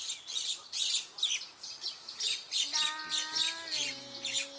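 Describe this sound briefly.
A flock of common mynas and other birds chattering, a dense run of short squawks and chirps one after another.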